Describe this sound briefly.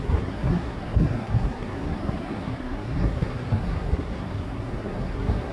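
Steady background noise: an even hiss with an uneven low rumble underneath, with no clear events in it.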